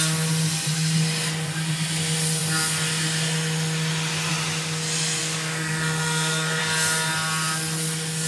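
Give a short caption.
Tormach 440 CNC mill spindle running steadily while a ball end mill cuts aluminum.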